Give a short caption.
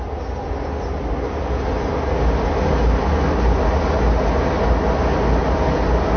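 CRH380A high-speed electric train passing on an elevated line.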